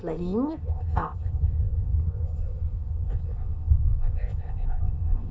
Agn s at work MaisonDuTourisme RadioFreeRobots